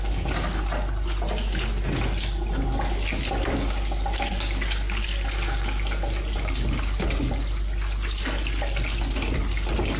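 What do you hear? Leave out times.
Kitchen tap running steadily into a stainless-steel sink as tomatoes and an onion are rinsed by hand in a plastic basket.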